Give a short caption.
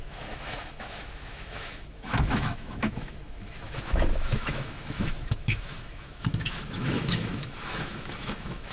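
Rustling and handling of a nylon sleeping bag and its stuff sack, with straps being pulled and a few sharp knocks.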